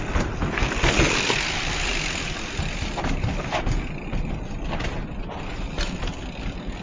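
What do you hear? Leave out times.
Mountain bike riding down a rocky, sandy trail, its tyres crunching over sand and rock.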